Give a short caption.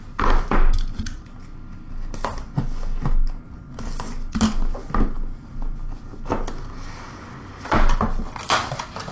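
Leaf Superlative hockey card box being handled and unpacked: packaging crinkling and tearing, with scattered sharp knocks and clicks as the box and cards are set down and shifted on the counter.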